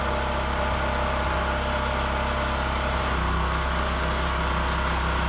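Pressure-washing rig's small engine running steadily under a hiss of spraying water during soft-washing of a roof; it cuts off suddenly near the end.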